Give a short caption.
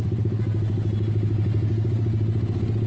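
Yamaha R15 V3's 155 cc single-cylinder engine running through an aftermarket R9 racing exhaust, at low, fairly steady revs as the bike rolls slowly through traffic.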